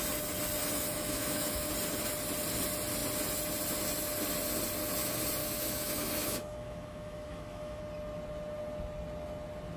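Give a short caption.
Wire-feed welding arc on steel plate, a steady hiss over a faint steady hum.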